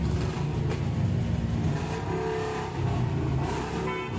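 Motorcycle engines running at low speed, with revving, and a short high whine about four seconds in.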